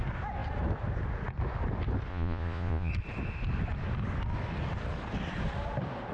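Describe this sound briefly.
Skating on an ice rink heard through a body-worn action camera: steady wind rumble on the microphone and the scrape of skate blades on ice, with scattered sharp clicks of sticks and puck.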